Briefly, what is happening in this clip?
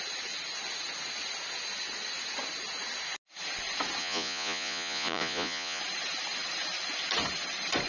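Hand hammering on bamboo.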